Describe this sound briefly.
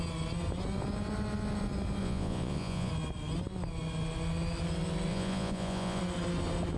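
DJI Phantom quadcopter's motors and propellers whirring close to the mic, a steady buzzing tone whose pitch wavers up and down as the drone climbs and adjusts its throttle.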